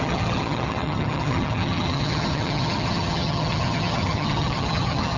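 Hino diesel engine of a wooden river tugboat running steadily with a deep, even hum while it tows a large log.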